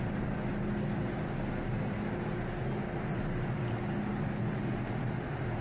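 Steady low rumble and hum on an underground MTR station platform, with the last note of the train's door-closing chime fading out at the very start.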